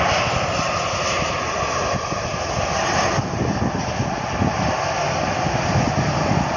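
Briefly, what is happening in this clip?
Jet engines of an Airbus A320-214 rolling along the runway after landing.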